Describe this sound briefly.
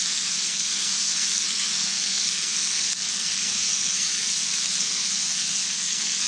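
Chorizo, beans and cubed bacon sizzling steadily on a hot Blackstone steel griddle, with a metal spatula scraping and ticking on the cooktop as the food is turned.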